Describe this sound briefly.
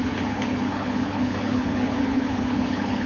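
Steady low mechanical hum over a light hiss.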